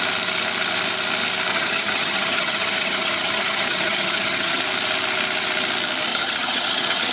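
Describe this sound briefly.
Singer 301A sewing machine's gear-driven motor running steadily as it sews a short, fine straight stitch through cotton fabric.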